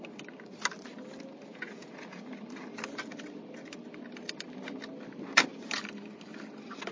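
Plastic push-clips in a wheel-arch liner being worked loose by hand: a few sharp clicks and light rattles, the loudest about five and a half seconds in, over a faint steady hum.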